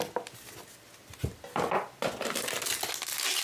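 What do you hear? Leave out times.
Foil Yu-Gi-Oh booster pack wrappers crinkling and tearing as packs are ripped open and handled, in three bursts with quieter pauses between.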